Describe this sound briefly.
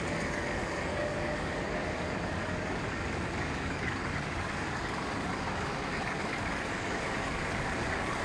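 A procession of Porsche Diesel tractors driving past one after another, their air-cooled diesel engines running steadily.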